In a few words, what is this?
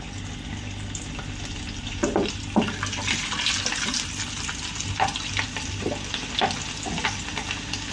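frying oil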